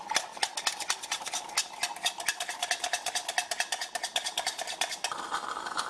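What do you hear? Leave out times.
A spoon beating sugar with a splash of the first espresso in a small stainless steel pitcher: rapid, continuous clinking strokes against the metal sides, whipping it into the sugar foam (espumita) for Cuban coffee.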